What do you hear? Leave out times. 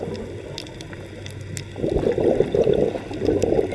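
Scuba regulator breathing underwater.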